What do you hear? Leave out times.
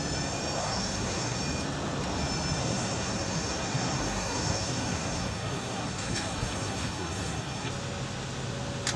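Ford F550 bucket truck running steadily while the Altec AT237 aerial boom is operated hydraulically.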